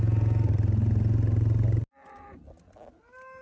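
A small engine running steadily and loudly close to the microphone, cutting off abruptly about one and a half seconds in. Then a cow moos once near the end.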